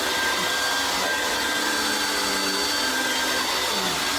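Upright vacuum cleaner running steadily: a constant rush of air with a steady motor whine.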